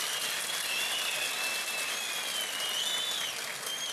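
Audience applauding, a steady clapping that eases off near the end, with a thin, wavering high tone running above it.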